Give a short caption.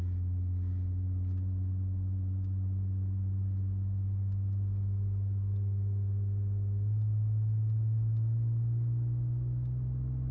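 The 1991 Mercedes-Benz 300TE's AMG 3.4-litre 24-valve straight-six, heard from inside the cabin while driving.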